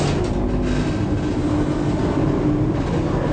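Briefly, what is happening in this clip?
1986 KONE inclined elevator with a steady machinery hum in the car. A few sharp clicks come early.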